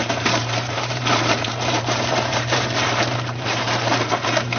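Clear plastic bag holding a t-shirt crinkling as it is handled, an irregular crackle, over a steady low hum.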